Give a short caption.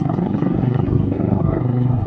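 A steady, low engine drone with a fast even pulse, running without change.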